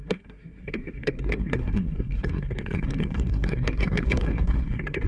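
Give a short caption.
Bicycle riding along a trail heard through a handlebar-mounted camera: a loud, steady rumble of wind and vibration with constant clicking and knocking from the camera mount. The mount is rattling for lack of cushioning. A few separate knocks come first.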